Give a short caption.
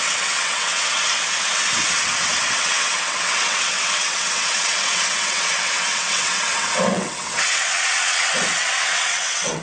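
Steam locomotive 41312, an Ivatt Class 2MT tank engine, starting away.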